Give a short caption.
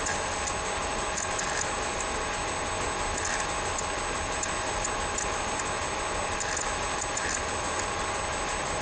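Room tone: a steady hum with faint, irregular high ticking clicks throughout.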